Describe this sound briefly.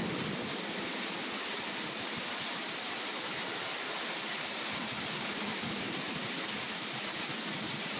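Heavy wind-driven rain pouring down in a steady, loud hiss.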